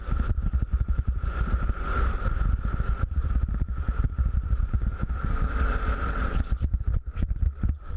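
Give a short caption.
Go-kart engine running at speed as the kart laps the track, with a steady high engine note, heavy wind rumble on the kart-mounted camera's microphone, and a few brief drops in level.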